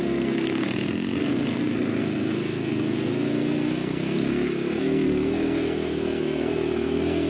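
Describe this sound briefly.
Motorcycle engine running hard on an off-road trail, its pitch rising and falling as the throttle is worked.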